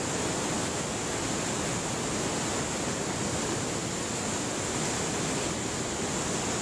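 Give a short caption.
The Rhine Falls: a large waterfall's plunging water and churning white water, making a loud, steady rush with no break.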